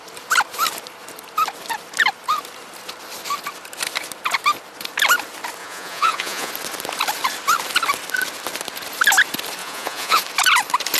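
A dog whimpering: many short, squeaky calls, some rising and some falling in pitch, at irregular intervals, with the loudest run near the end.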